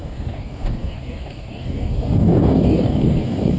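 Wind buffeting the camera microphone: a low, noisy rumble that swells into a stronger gust about halfway through and eases near the end.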